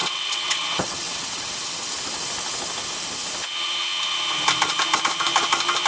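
MIG welder crackling as a patch panel is welded into the car's lower rear quarter: rapid, irregular popping at the start and again from about four seconds in, with a steady hiss from about a half to three seconds in.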